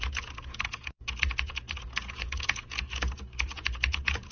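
Rapid computer keyboard typing: a dense, fast run of key clicks with a short break about a second in.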